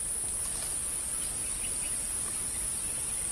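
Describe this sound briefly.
Insects droning.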